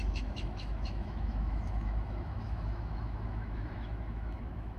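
Steady low rumble of city traffic, with a quick run of short ticks in the first second.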